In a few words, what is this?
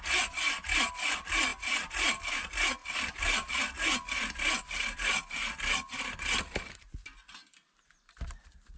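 bow saw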